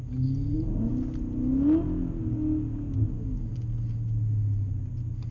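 BMW E39 M5's 4.9-litre V8 with an X-pipe and muffler delete, heard from inside the cabin while driving: it revs up about half a second in, drops back, then runs steady before climbing again at the very end.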